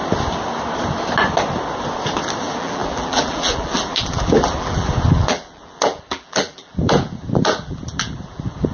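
Small hatchet chopping into a square wooden batten: a dozen or so sharp chops of blade into wood, irregular at first, then quicker, about two a second, in the second half.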